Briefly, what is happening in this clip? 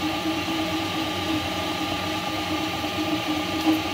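Prusa MK4 3D printer printing at 30 mm/s. Its stepper motors give a quiet whine that wavers and shifts in pitch as the printhead changes direction, over a steady fan hum, with a few faint ticks.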